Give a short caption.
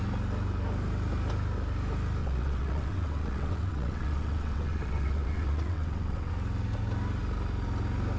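ATV engine running at a steady, even speed as the quad rolls along a rough trail, with no revving up or down.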